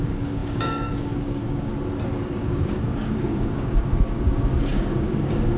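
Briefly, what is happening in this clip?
Footsteps and knocks climbing a stairway, over a steady low hum and rumble.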